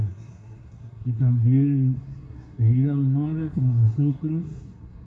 Tv., Bogotá, Colombia - ARANJUEZ VILLAS PARK. SUNDAY 11:00PM .
Aranjuez villas park. Sunday 11:00 am. religious mass in the open air, the father is praying, there is a small occasional delay and with a slightly dark feeling, there are cars and motorcycles passing by, there are people playing soccer you can hear the ball bounce and people who play screaming, an ice cream cart ringing its bell Occasionally, dogs barking, birds sing in the background, the voices of the people passing by can be heard.